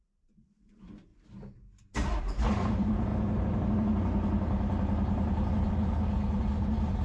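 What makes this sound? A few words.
truck engine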